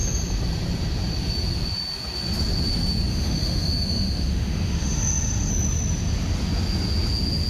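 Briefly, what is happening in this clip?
CSX freight train G412 rolling past, a steady rumble of wheels on rail.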